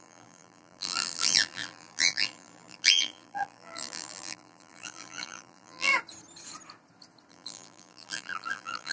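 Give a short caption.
Cockatiel chicks begging in the nest.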